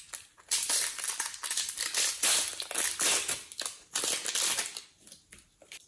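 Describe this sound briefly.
Close-up handling of toys and slime.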